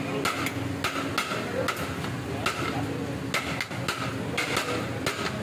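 A metal serving spoon striking metal cookware in repeated sharp, ringing knocks, irregular at about two a second, over a steady low hum.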